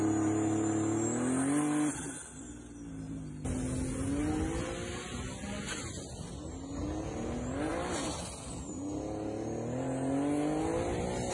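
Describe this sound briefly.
Turbocharged Rotax jet ski engine pulling hard.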